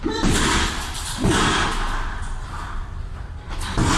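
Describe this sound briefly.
Strikes landing on a hanging heavy punching bag: several heavy thuds at uneven intervals, each echoing in a large hall.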